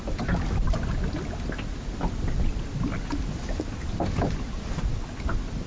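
Wind buffeting the microphone over water sloshing against a small boat's hull, with a few short sharp knocks scattered through.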